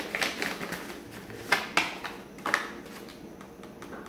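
Paper seed packet crinkling and crackling as it is opened and tipped into a palm, in irregular crackles, the sharpest about one and a half to two and a half seconds in.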